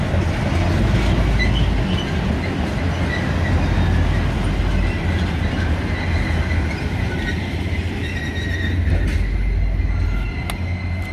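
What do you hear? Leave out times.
Canadian Pacific Holiday Train passenger cars rolling past close by: a steady low rumble of wheels on rail.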